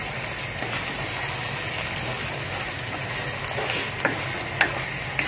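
Blended chili paste and sliced beef frying in oil in a wok: a steady sizzle while a wooden spatula stirs, with a few light knocks of the spatula on the pan in the second half. The paste is being sautéed until the oil separates and rises to the surface.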